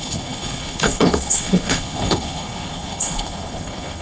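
Gloved hands working a pan of powdered gym chalk, with four dull thumps between about one and two and a half seconds in, the first the loudest.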